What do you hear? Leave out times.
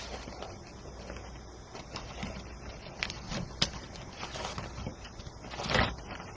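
Ribbon rustling and crinkling as it is looped and pressed down onto a peg bow-making board, with scattered soft clicks and crackles.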